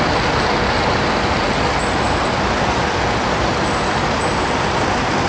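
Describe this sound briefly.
Steady noise of vehicle engines and traffic around a truck-stop lot, with a faint steady tone running through it.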